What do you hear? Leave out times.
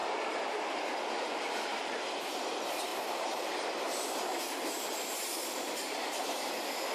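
Freight train hauled by two EF-class electric locomotives approaching and passing.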